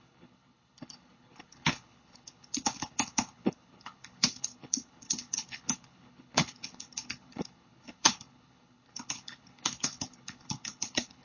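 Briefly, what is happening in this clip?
Typing on a computer keyboard.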